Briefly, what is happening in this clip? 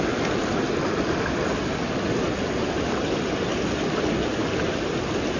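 River current flowing steadily over a shallow riverbed, an even rush of water with no breaks.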